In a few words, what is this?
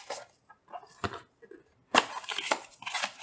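packaging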